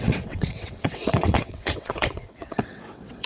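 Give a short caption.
Irregular footsteps and knocks of a handheld phone being moved about while someone walks, with low handling rumble.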